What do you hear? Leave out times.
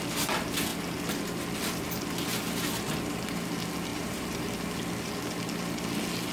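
Barbecue sauce sizzling gently in a skillet as grilled shrimp are slid off a metal skewer into it.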